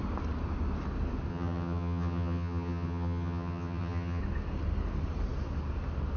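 Steady low engine drone under an even background rumble of outdoor noise.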